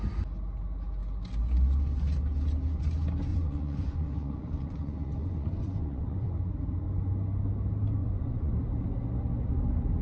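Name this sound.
car engine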